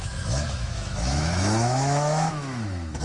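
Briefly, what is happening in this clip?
Engine of a small off-road 4x4 revving hard through a deep mud pit.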